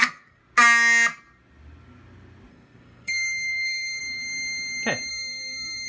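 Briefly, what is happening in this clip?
A single click from a manual fire alarm pull station.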